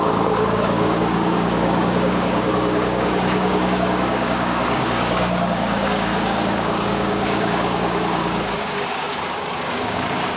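Off-road buggy's Cummins diesel engine running steadily at low speed as it crawls through a muddy trail. About three-quarters of the way through, its deep low note drops away and the engine goes quieter.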